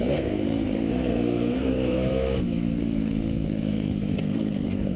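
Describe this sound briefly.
Motocross bike engine revving hard and easing off over and over as the bike is ridden round a dirt track, heard close up from on the bike.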